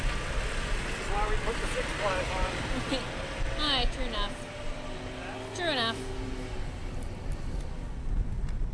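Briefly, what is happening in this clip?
Wind buffeting the microphone in a loud, gusting rumble.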